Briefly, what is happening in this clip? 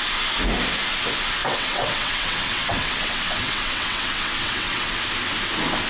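Steady hiss of air from the stabled train.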